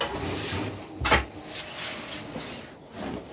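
Fabric rustling softly as a length of cloth is handled and spread over a wooden cutting table, with a click at the start and a single louder knock about a second in.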